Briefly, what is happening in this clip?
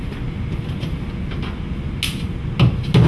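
Hammer driving fasteners into the top edge of a stone-look cladding panel.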